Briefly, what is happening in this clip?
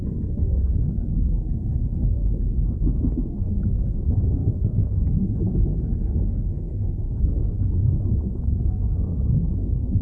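Underwater ambience: a steady, muffled low rumble of water heard from below the surface, with no distinct bubbles, clicks or calls.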